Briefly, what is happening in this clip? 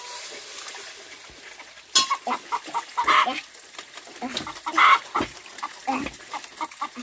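Chickens clucking, with metal clinks and scrapes from a ladle stirring in a wok.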